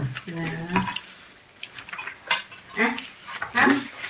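Light clinks of cutlery and dishes at a table, a few sharp ticks, with short bursts of soft talk in between.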